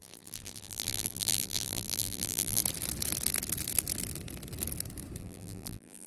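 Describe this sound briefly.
Campfire of logs and dry twigs burning, crackling and popping.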